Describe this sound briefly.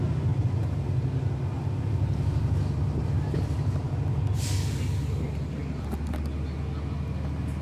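Cummins ISL9 diesel engine of a 2011 NABI 40-foot transit bus pulling away.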